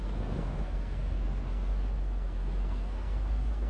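Jeep driving on an off-road trail: a steady low rumble of engine and drivetrain mixed with wind buffeting the microphone.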